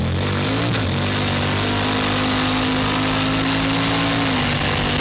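Turbocharged 5.7-litre LS V8 of a Pontiac Trans Am under hard acceleration at 10 psi of boost, heard from inside the cabin. The engine note climbs in the first second, then holds high and steady, dropping slightly near the end.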